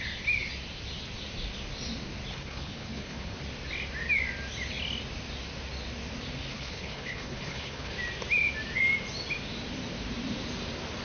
Chaumont-Gistoux, Belgique - Rural landscape
A rural landcape, with Common Wood Pigeon, Great tit, House Sparrows and too much planes.
Chaumont-Gistoux, Belgium